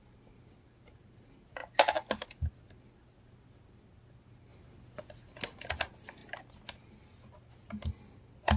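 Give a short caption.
Plastic clicks and knocks of a Philco portable cassette radio being handled and turned over in the hand, in four short clusters of sharp clicks.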